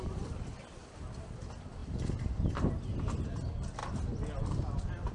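Busy pedestrian street ambience: passersby talking, with irregular footsteps and knocks on the pavement over a constant low rumble.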